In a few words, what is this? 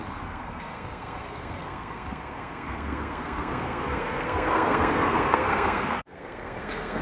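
car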